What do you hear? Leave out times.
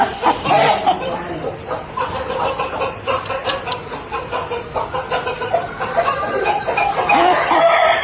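Chickens clucking at intervals.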